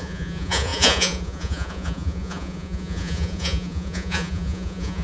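About half a dozen light metallic clicks and knocks, scattered and irregular, over a steady low hum.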